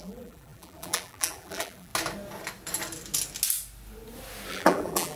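Hands handling a plastic model building and the thing that held its glued corner: a run of sharp, irregular clicks and taps, then one louder knock about four and a half seconds in.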